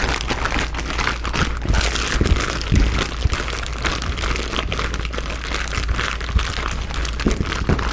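Plastic zipper bag holding chicken drumsticks in marinade, crinkling steadily as it is turned over and kneaded by hand. A single thump about two and a half seconds in is the loudest sound.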